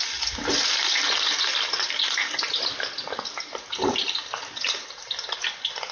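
Chopped onions sizzling and crackling in hot oil in a kadai, loudest at first and dying down as the oil cools around them. A couple of soft knocks come as onions are dropped in.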